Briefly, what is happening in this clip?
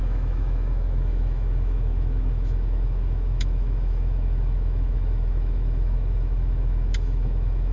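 Audi SQ5 Sportback's turbocharged V6 running steadily, an even low rumble with no revving.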